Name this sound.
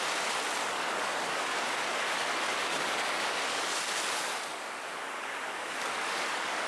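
ocean waves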